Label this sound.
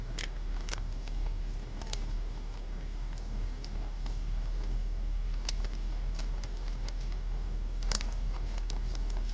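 plastic bag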